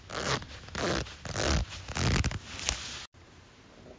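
Zipper on a fleece jacket being pulled, with clothing rustling, in about five quick strokes that stop abruptly a little over three seconds in.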